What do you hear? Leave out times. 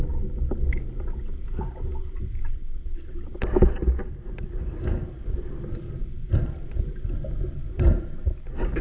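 Underwater noise picked up by a submerged camera: a low, muffled rushing and rumbling of water around a spearfishing diver, with scattered clicks.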